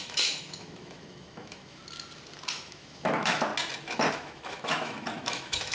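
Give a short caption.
Metal hand tools clinking and scraping against a bicycle's crank arm while the crank bolt is being undone, and a screwdriver set down on the wooden bench.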